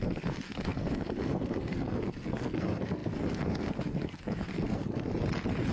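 Strong wind buffeting the microphone in loud, uneven gusts.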